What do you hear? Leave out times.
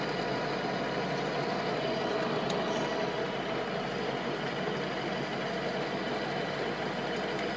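Metal lathe running with its spindle at about 400 rpm, a steady machine whine of motor and gears, as it single-point cuts a thread on a stud with a T5K10 carbide tool.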